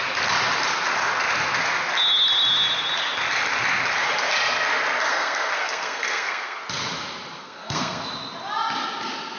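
Players' and spectators' voices shouting and calling, echoing in a sports hall, with a short whistle blast about two and a half seconds in. Near the end, two volleyball strikes come about a second apart, followed by shouts.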